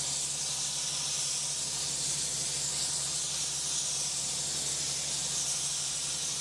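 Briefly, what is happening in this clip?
Flame-spray powder coating gun running steadily with a rushing flame and a low steady hum underneath.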